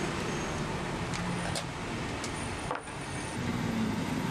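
Steady hiss of dough sticks deep-frying in a wide wok of hot oil, mixed with street traffic noise. A few sharp clicks through the middle, from chopsticks knocking on the wok.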